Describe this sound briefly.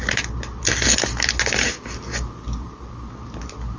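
Plastic gummy-candy pouch crinkling and rustling as it is handled and its top pulled at, in scattered short bursts with a few small clicks.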